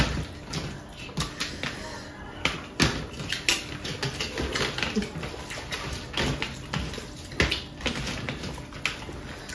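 Hands squishing and mixing rice and fish curry on steel platters, with wet smacking and irregular clicks of fingers against the metal as two people eat fast.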